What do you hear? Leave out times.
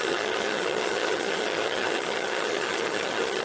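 Horizontal metal-cutting bandsaw running and cutting through a cast iron bar, with a steady, even rasp.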